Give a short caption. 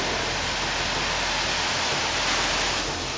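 Harrier jump jet's Rolls-Royce Pegasus turbofan running, a steady rush of jet noise.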